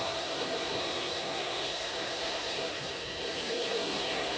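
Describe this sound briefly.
Corded Skil jigsaw cutting through the plastic top of a 55-gallon drum, its motor running steadily.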